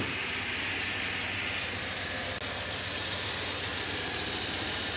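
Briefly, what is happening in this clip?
Engine of a 1989 Chevrolet C2500 pickup truck idling steadily.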